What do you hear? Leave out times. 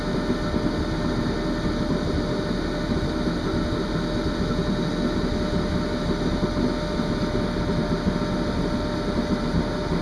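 Steady whir of a small electric motor and fan, running evenly throughout.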